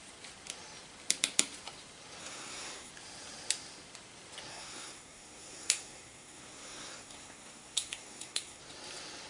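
Laser-cut 6 mm MDF puzzle pieces clicking and tapping against each other as they are handled and worked into place, with faint rustling between. The clicks come singly, with a quick run of three about a second in.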